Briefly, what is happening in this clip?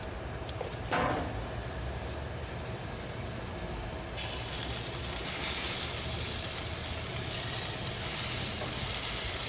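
Barbecue sauce and ribs sizzling on a hot gas grill as the sauce is spooned over the rack.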